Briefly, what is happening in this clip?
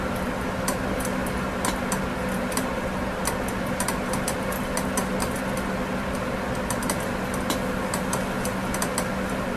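Dis1 tabletop steam distiller running while distilling lemongrass: a steady hum with many small, irregular ticks and clicks throughout.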